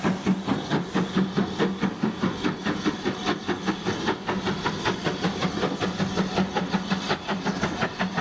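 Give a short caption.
Steam locomotive hauling a train, heard from the carriage behind it.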